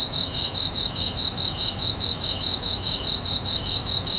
埔里鎮桃米里水上巷3-3, Taiwan - Insects sounds
Insects sounds
Zoom H2n Spatial audio